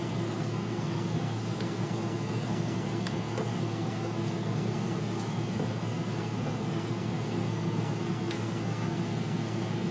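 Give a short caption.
Steady machine-like hum with a constant tone, with a few light clicks of a spatula stirring chicken pieces in a non-stick wok.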